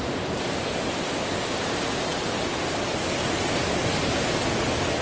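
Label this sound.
ocean waves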